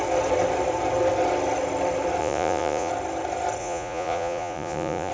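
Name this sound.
lathe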